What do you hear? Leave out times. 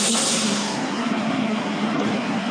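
Commuter electric trains running at a station platform, a steady hum of motors and wheels.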